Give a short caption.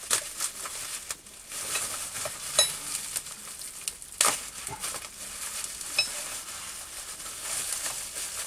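Bubble wrap and clear plastic wrapping crinkling and rustling as it is pulled off by hand. Sharp clicks come now and then.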